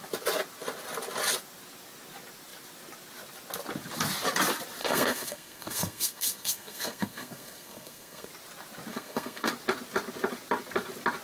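Flour poured from a bag into a stainless steel mixing bowl, the bag rustling, then a spoon stirring thick, stiffening bread dough, scraping and knocking against the bowl in quick strokes of about three a second near the end.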